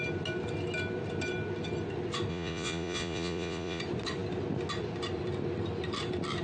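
Wire whisk stirring yogurt in a glass bowl, its wires clinking against the glass in irregular ticks, some ringing briefly, with a quick cluster of clinks near the end. A faint steady hum lies underneath.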